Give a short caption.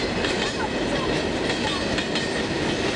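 Diesel freight train passing close by.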